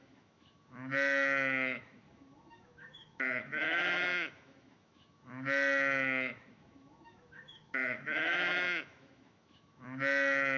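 Sheep bleating: six loud bleats, each about a second long, coming in pairs, one pair about every four and a half seconds.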